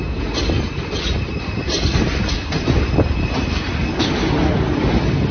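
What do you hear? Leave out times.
New York City subway trains running close by on a steel track structure: a continuous heavy rumble of wheels on rail, with clicking over the rail joints and faint, thin wheel squeal at times.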